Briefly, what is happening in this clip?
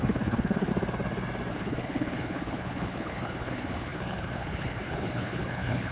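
Airbus AS355N twin-turbine helicopter running on the ground: a steady high turbine whine.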